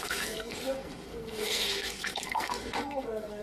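Water splashing and dripping into a bucket as wet cloth is squeezed and wrung out by hand while it is rinsed, with two splashy bursts, one at the start and one about halfway. A sharp click about two and a half seconds in.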